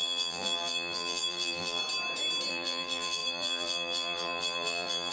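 A bell rung rapidly and without a break, several strokes a second, its ringing tones held throughout, over a murmur of voices.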